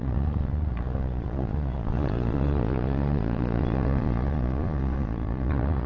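Engine running steadily at a constant pace, a low hum under a broad rushing noise.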